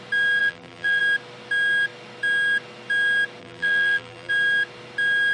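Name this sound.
truck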